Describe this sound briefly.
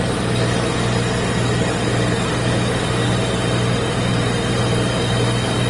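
Steady low electrical hum of a rolled-ice-cream machine's refrigeration compressor running under the cold plate.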